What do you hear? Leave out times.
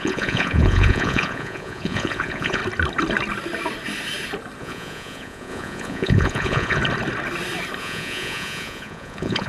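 Scuba diver breathing through a regulator underwater.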